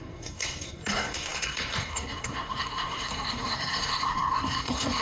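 Wire whisk clinking and scraping against a nonstick frying pan while flour is whisked into melted butter to make a roux. A few sharp clinks come in the first two seconds, then a steady run of quick small taps and scrapes, with a faint steady whine in the second half.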